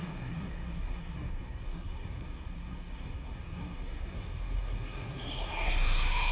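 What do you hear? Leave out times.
Car driving in city traffic: a steady low rumble of engine and road noise, with louder rushes of passing traffic.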